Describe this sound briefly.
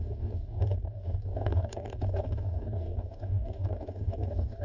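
Mountain bike riding a dirt trail: a steady, loud low rumble of wind on the microphone and tyres rolling, with scattered sharp clicks and rattles from the bike.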